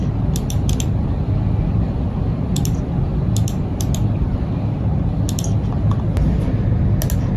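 Computer mouse buttons clicking, scattered single and double clicks with a quick run of clicks near the end, over a steady low room hum.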